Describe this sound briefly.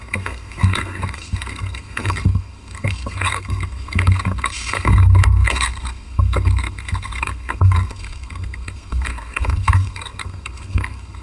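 Handling noise from a camera mounted on an airsoft rifle as the player moves through woodland: a low rumble with irregular knocks and the crunch of steps on leaf litter and twigs.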